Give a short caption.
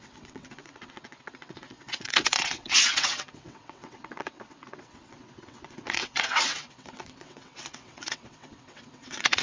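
Scattered handling noises of hands working a mask mould on a wooden bench: short tearing, scraping and crinkling sounds in irregular bursts.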